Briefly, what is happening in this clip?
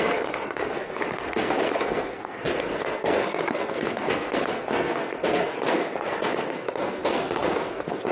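Many fireworks and firecrackers going off at once across a town.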